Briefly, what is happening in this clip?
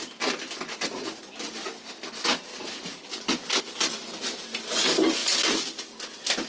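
Plastic stretch film wrapping a cardboard box crinkling and crackling in irregular bursts as it is pulled at and cut away.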